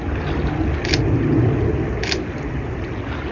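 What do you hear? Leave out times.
Low, steady rumble of river water with wind, with four brief sharp high-pitched sounds over it, the last a quick double.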